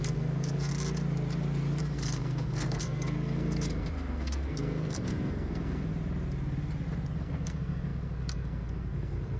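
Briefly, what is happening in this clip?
Polaris RZR Turbo S side-by-side's turbocharged twin-cylinder engine running at trail speed, heard from the cab, its pitch rising and falling with the throttle.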